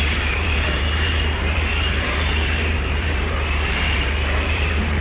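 Steady low mechanical hum with an even hiss over it, unchanging and without distinct knocks or calls: the background drone of an enclosed farrowing shed.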